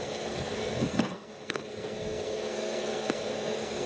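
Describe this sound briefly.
Softballs bunted off a bat.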